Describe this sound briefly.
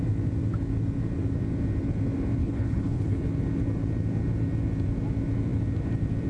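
Steady drone of an airliner's jet engines during the climb after takeoff, heard inside the cabin from a window seat over the engine: an even rushing noise with a low hum of several steady tones.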